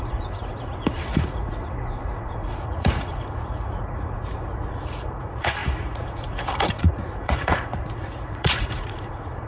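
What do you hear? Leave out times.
A splitting axe chopping firewood.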